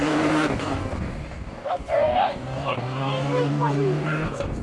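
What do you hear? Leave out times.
Rally car driven hard on a gravel forest stage.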